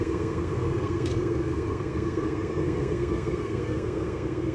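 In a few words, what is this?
street traffic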